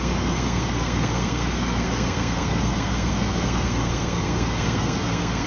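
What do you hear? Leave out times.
Cessna 152 cabin noise in flight: the four-cylinder Lycoming O-235 engine and propeller drone steadily under a wash of wind noise.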